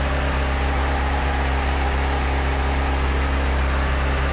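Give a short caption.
2009 Honda CBR600RR's 599 cc inline-four engine idling steadily, without revving.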